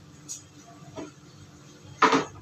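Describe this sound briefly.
Spatula stirring clams in a frying pan.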